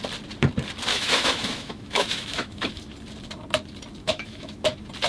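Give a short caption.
Clear plastic wrapping crinkling and rustling as it is pulled off a newly unboxed cordless air compressor. Now and then there are knocks and thumps as the unit and packing are handled on the bench.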